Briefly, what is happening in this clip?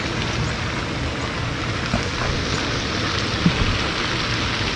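Wind on the camera microphone.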